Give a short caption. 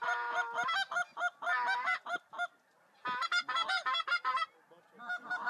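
A large flock of geese honking overhead, many birds calling over one another in long stretches broken by brief pauses.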